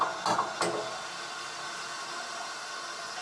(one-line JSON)
{"title": "Rte des Bruyères, Longuenesse, France - Longuenesse - Pas-de-Calais - Centre de Détention", "date": "2022-05-12 12:05:00", "description": "Longuenesse - Pas-de-Calais\nCentre de Détention\nintérieur cellule", "latitude": "50.73", "longitude": "2.25", "altitude": "71", "timezone": "Europe/Paris"}